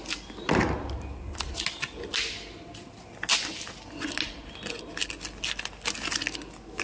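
Scattered sharp clicks and taps of parts being handled on the rear of a motorcycle, with a duller knock about half a second in.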